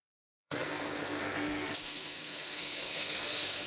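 Stainless steel colloid mill running steadily, a motor hum under grinding noise, with a loud hiss that comes in about two seconds in. The sound drops out for about half a second near the start.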